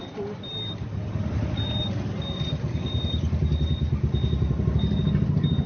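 Street traffic heard from a moving e-rickshaw: a steady low motor and road rumble that grows louder toward the end, with a short high beep repeating about every two-thirds of a second.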